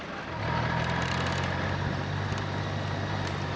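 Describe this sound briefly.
Vehicle engines running in a waiting queue.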